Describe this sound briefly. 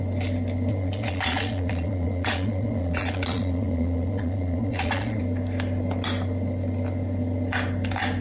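Scattered light clinks and taps of stainless-steel tumblers and a spoon against a steel bowl and plate as a creamy mixture is spooned into packets, over a steady low hum.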